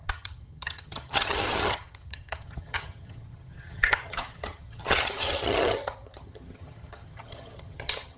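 Ratchet and socket clicking as valve-cover bolts are backed out of the engine, in three short spells of rapid ratcheting with scattered small metal clicks between them.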